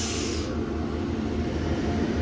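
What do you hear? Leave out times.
Indian Railways express train's locomotive and coaches rolling past close by: a steady low rumble of wheels on rails.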